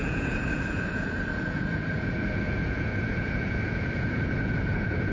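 Voyager-derived 'sound of Neptune', spacecraft radio data converted to audio: a steady, dense rumbling hiss with two held high whistling tones over it, the tones sliding slightly lower in pitch early on.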